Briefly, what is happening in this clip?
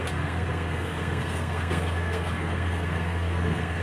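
A steady low hum with a faint hiss over it, and scattered faint crisp clicks from chewing crunchy vegetable snack sticks.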